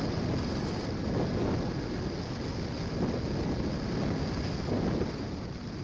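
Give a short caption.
Air rushing over the onboard camera microphone of a radio-controlled model plane in flight, over a steady high whine from its motor and propeller.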